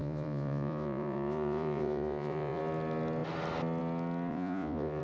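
Yamaha YZF-R7's parallel-twin engine running hard under load, heard from a camera mounted on the bike, its note slowly rising. The note breaks and steps to a new pitch about two and a half and again about five seconds in, at gear changes, with a brief rush of noise about three and a half seconds in.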